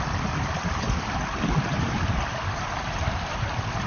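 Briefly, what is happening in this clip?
Fountain water spilling over the rim of a pool and running down into a drain grate: a steady trickling wash of water, with a low rumble underneath.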